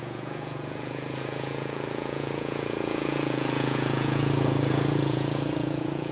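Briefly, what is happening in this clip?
A motor vehicle's engine passing nearby.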